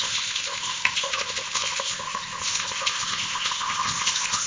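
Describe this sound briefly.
Tap water running into a sink while hands are rinsed under the stream.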